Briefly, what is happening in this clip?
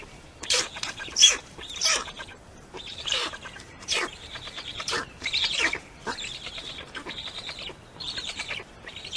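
Black stork chicks begging at the nest.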